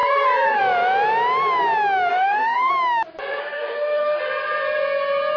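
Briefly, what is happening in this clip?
A siren wailing.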